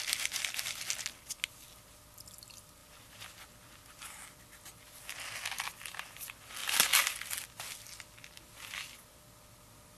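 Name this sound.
pouring water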